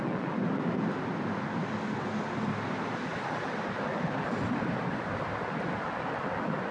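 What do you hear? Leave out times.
Steady road traffic noise on a bridge with wind buffeting the microphone, swelling briefly a few times.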